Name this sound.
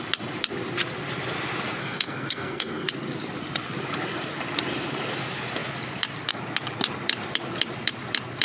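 hand tool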